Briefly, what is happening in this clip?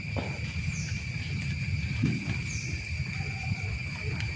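Insects shrilling steadily in several high, unbroken tones.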